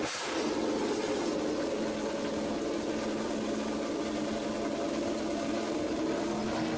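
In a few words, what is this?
motorcycle engine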